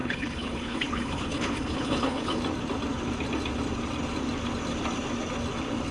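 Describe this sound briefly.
Drill press motor running with a steady hum while a step drill bit cuts into an aluminium tube to counterbore a hole. The cutting noise comes in two long spells.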